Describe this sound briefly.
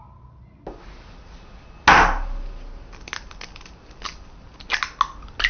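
Glassware and utensil sounds: a sharp clink.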